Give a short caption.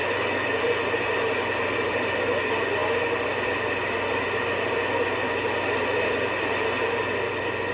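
CB radio speaker putting out a steady rush of static with a low hum underneath.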